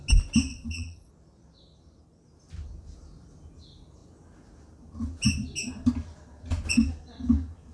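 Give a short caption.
A female green-winged saltator (trinca-ferro) calling in short high chirps, in about five quick clusters with pauses between, together with dull knocks of the bird hopping on the wooden cage perches.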